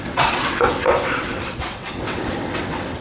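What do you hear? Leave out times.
A knife cutting through smoked beef short ribs and knocking against a wooden cutting board: a few scattered sharp taps over a quiet background.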